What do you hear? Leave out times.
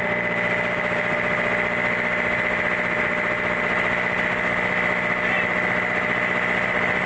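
Fishing boat's engine running steadily.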